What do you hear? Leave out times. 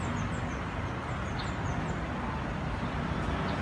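Steady rumble of road traffic.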